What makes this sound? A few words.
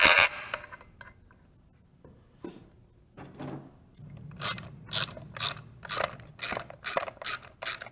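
ratchet wrench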